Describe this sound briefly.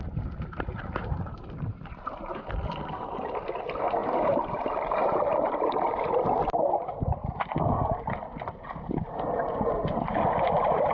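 Muffled underwater noise through a camera's waterproof housing: water moving and gurgling, with bubbling, rising and falling as the diver swims down along the reef.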